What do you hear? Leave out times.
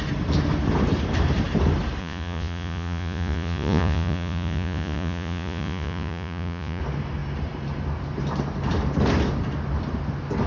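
Scania N270UD OmniCity double-decker bus under way, heard from the upper deck: a steady drone from its five-cylinder diesel engine, broken by irregular rattles and knocks from the body and seats.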